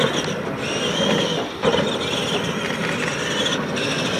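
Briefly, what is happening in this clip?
Electric Clod Buster-style RC monster trucks racing on dirt: a high motor and gear whine that rises and falls with the throttle, with a few sharp knocks.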